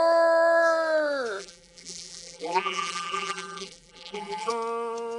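A child's voice imitating Godzilla's roar in long, steady held cries. The first ends with a downward slide about one and a half seconds in, and two shorter, lower cries follow about two and a half and about four seconds in.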